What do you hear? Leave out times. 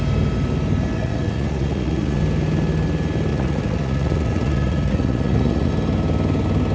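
Helicopter in flight heard from inside the cabin: a loud, steady drone of engine and rotor, with several faint steady whining tones above it.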